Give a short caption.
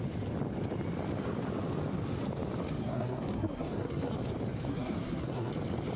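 Motorcycle riding along a dirt track: steady engine and road noise, with a few faint small knocks from the rough surface.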